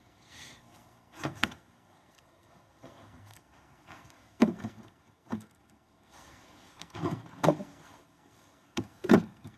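Wooden beehive boxes and frames being handled: irregular knocks and thuds of wood, the loudest about four seconds in and about nine seconds in.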